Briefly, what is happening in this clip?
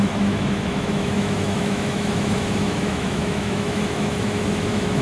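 Interior drone of a Gillig Low Floor city bus under way.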